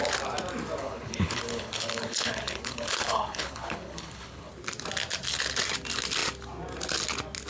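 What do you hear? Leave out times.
Trading-card pack wrappers being torn open and crinkled, with the cards handled and squared into stacks: an irregular run of short crackles, rips and light clicks.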